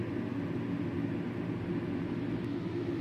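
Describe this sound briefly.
Metal planing machine running with a steady low drone while cutting a lathe bed.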